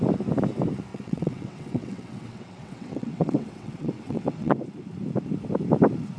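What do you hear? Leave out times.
Pickup truck engine idling, heard through its exhaust, with a steady low hum and an uneven pulsing exhaust note.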